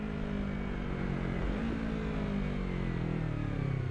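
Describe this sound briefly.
Yamaha MT-03's 321 cc parallel-twin engine on the move, its revs rising and falling again and again with throttle and gear changes.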